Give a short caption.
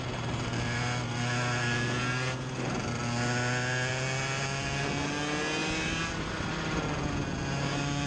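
Onboard sound of a Mini ROK kart's 60cc two-stroke engine at racing speed, its pitch climbing and falling over and over as it accelerates and slows through the corners.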